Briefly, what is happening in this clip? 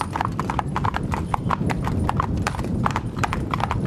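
Hooves of a four-horse team clip-clopping on an asphalt road as they pull a wagon, a fast, continuous clatter of many overlapping strikes.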